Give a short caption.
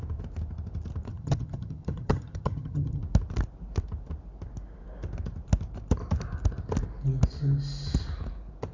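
Typing on a computer keyboard: a rapid, irregular run of key clicks throughout.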